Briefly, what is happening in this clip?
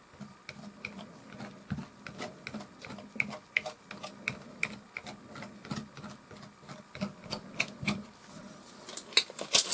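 Metal palette knife tapping and dragging oil paint across a canvas: a run of short light taps.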